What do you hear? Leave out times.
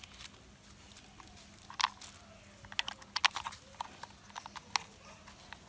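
Hard plastic toy parts clicking, knocking and rattling irregularly as they are handled and fitted together by hand.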